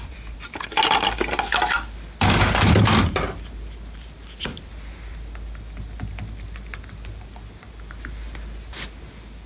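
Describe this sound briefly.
Hands handling small plastic objects, a tape roll and a plastic makeup palette case being opened, with scattered clicks, knocks and short rustling bursts.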